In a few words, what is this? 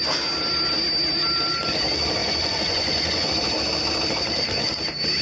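drill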